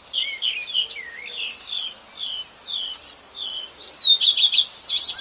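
Songbirds singing: a run of short, down-slurred whistled notes about two a second, then a faster jumble of varied notes from about three and a half seconds in.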